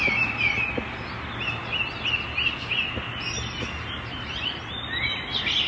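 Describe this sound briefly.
Songbirds singing in a morning dawn chorus.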